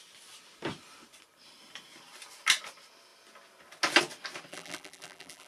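Handling noises as a hand fits the nose canopy onto a foam model glider: a few scattered light knocks and clicks, the loudest cluster about four seconds in.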